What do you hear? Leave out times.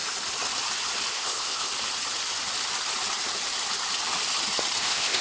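Rainwater stream running through a culvert under a road.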